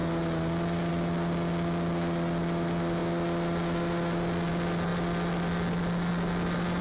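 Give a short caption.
Motor and propeller of a Wing Dragon 4 RC plane droning steadily in flight.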